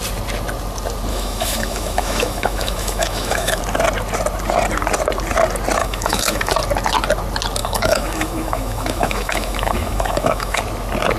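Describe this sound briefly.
Golden retriever chewing a dried pig ear: irregular crisp cracks and crunches as it gnaws.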